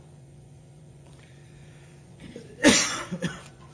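A single cough about three seconds in, with a couple of smaller after-bursts, over a steady low hum in the room.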